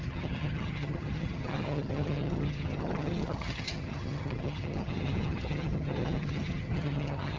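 Wind buffeting an action camera's microphone as a rider descends a dirt forest trail at speed, with a steady low rumble of tyres and rattles over the ground. A single sharp click comes about three and a half seconds in.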